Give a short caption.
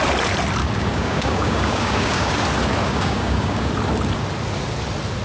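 Small sea waves washing and lapping over shoreline rocks, surging several times, with wind rumbling on the microphone.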